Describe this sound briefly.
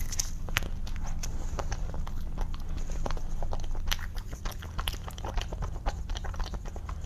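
Close-miked eating: biting and chewing a chocolate-coated cake, with small crunches and mouth clicks and the plastic wrapper crinkling as the chocolate is picked and gnawed off it, over a steady low hum.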